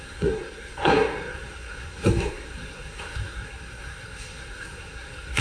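A handful of short, light metallic clicks and knocks from an Odyssey Thunderbolt+ BMX crank arm being worked onto its hex spindle on the sprocket side, with a louder clunk near the end.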